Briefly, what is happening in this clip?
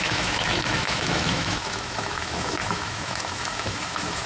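Hot coconut oil in a steel wok sizzling and spluttering as slices of aloe vera and red flower petals are dropped in.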